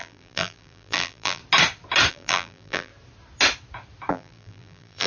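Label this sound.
utensil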